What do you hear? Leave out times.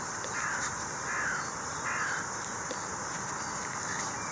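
Crows cawing faintly in the distance.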